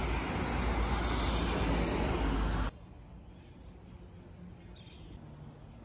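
Loud rushing outdoor noise with a deep rumble, starting abruptly and cutting off suddenly about two and a half seconds in. A much quieter steady outdoor background follows.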